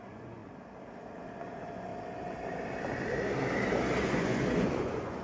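A motor vehicle driving past close by: a rushing noise of engine and tyres swells to a peak about four to five seconds in, then fades.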